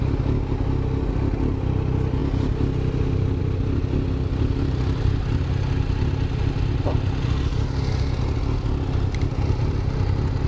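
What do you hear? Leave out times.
Motorcycle ride: the Kawasaki Z900's inline-four engine runs continuously at road speed under a rush of noise.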